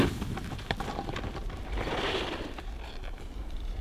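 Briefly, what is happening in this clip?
A snowboard sliding and scraping over snow, mixed with wind rumbling on the microphone.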